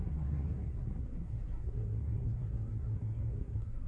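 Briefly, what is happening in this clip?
Scania R450 timber truck's 13-litre straight-six diesel pulling a full 50-tonne load, heard from inside the cab as a steady low engine rumble.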